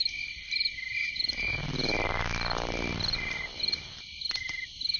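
Crickets chirping in a steady, even rhythm of short high chirps, with a swelling whoosh of ringing tones that rises and fades away about two to three seconds in.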